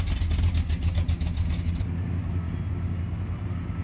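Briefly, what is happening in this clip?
Car engine idling steadily with a low, even hum.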